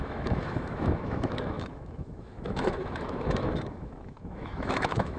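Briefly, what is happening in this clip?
Mountain bike riding over dirt jumps: knobby tyres rolling and crunching on packed dirt, with the bike rattling and wind noise on the microphone. The noise drops out briefly several times and comes back.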